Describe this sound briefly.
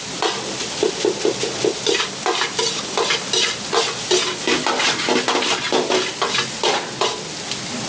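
Metal ladle scraping and knocking against a metal wok as egg fried rice is stir-fried, over a steady sizzle.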